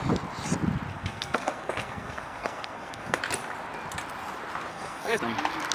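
BMX bike rolling across a concrete skatepark: tyre noise on the concrete with scattered small clicks and knocks from the bike.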